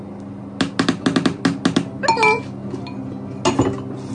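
Spatula knocked against the rim of a glass mixing bowl to shake off the last of the cake batter: a quick run of about eight clinks, a brief squeak, then one more sharp clack.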